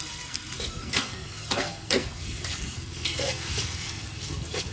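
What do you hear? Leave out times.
Metal spatula scraping and clanking against a steel wok as pad thai noodles are stir-fried, with steady sizzling underneath.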